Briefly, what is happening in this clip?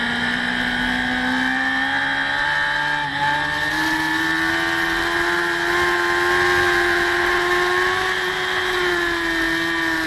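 Racing motorcycle engine heard from onboard, at full throttle on a circuit with wind rushing past.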